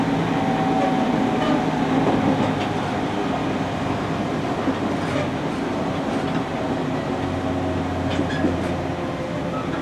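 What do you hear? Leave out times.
JR Kyushu 813 series electric train running, heard inside the passenger car: hum from its Toshiba GTO inverter and traction motors, with tones that slowly fall in pitch, over wheel rumble and scattered clicks from the rails.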